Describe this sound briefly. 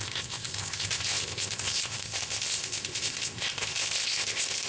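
Clear cellophane stamp packaging crinkling and rustling as a cling stamp is slid back into its sleeve, a dense irregular run of crackles throughout.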